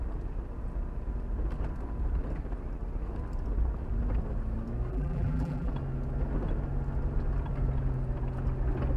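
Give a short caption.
Jeep Wrangler engine running at low speed as it crawls up a rough dirt trail, a steady low rumble heard from inside the cab.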